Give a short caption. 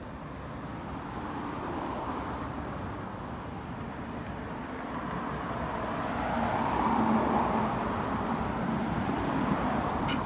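Road traffic: cars passing one after another, their engine and tyre noise swelling and fading in turn.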